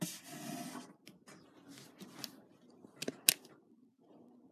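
Rubbing and scraping handling noise from a phone being moved and turned close to the microphone, with a few sharp clicks a little past three seconds in.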